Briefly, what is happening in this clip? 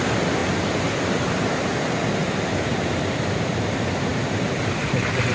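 A river in flood: swollen, fast floodwater rushing in a steady wash of noise.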